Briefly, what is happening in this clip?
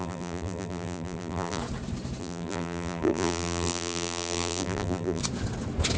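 Washing dishes by hand at a kitchen sink: the tap runs in several short stretches between the scrubbing of a sponge on pots and the knocks and clinks of pans and utensils against the sink.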